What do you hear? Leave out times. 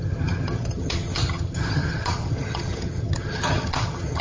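Phillips screwdriver backing out the screws of a power chair's plastic fender.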